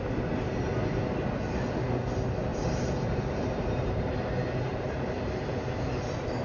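Intermodal freight train's cars rolling steadily across a steel girder bridge: a continuous low rumble, with brief high-pitched wheel squeals about two and a half seconds in and again near the end.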